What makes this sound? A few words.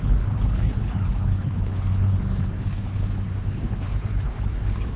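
dump truck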